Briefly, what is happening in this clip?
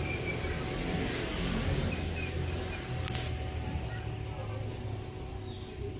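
Outdoor background noise: a steady low rumble under a constant thin high tone.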